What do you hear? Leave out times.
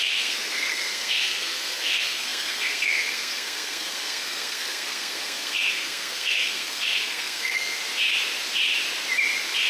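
Wind through coconut palm fronds as a steady hiss, with birds calling in the palms.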